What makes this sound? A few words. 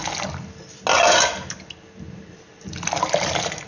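pouring liquid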